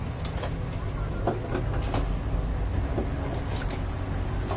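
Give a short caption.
Flat-screen TV being lifted and set against its metal wall bracket: scattered light clicks and knocks.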